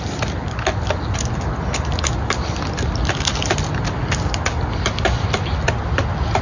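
Chickens pecking at feed, their beaks tapping on plastic in quick, irregular clicks, several a second.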